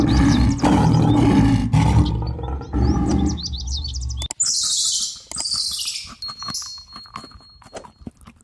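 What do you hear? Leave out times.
A run of different animal calls, one after another.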